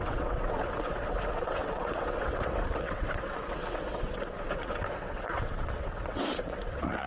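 RadRover 5 fat-tyre electric bike riding along a dirt trail: steady tyre rumble and crunch with wind buffeting the camera mic, and two sharp knocks about five and six seconds in as the bike hits bumps.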